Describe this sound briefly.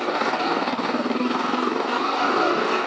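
BMW G310R's single-cylinder engine and exhaust, heard from the saddle while riding at a steady easy pace, rising and falling a little in pitch with small throttle changes.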